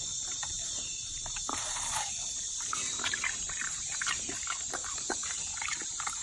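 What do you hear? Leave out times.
A Belgian Malinois chewing and slurping a slice of watermelon: faint, irregular wet chomps and lip smacks.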